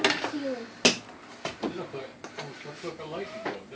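A couple of sharp knocks of hard objects handled on a wooden workbench, the loudest about a second in, with low voices talking.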